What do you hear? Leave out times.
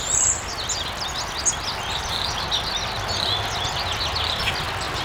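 Small songbirds chirping and trilling in the background over a steady outdoor hum.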